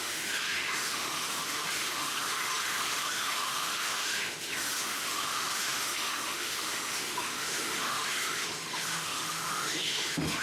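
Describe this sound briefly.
Water spraying steadily from a handheld bath sprayer into a wet dog's coat in a grooming tub, a continuous hiss of water.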